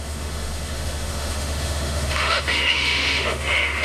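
A steady, loud low drone of machinery. A man starts speaking a radio call about two and a half seconds in.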